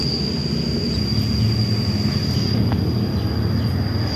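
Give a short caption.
A steady, high-pitched insect trill, unbroken throughout, over a low rumbling noise.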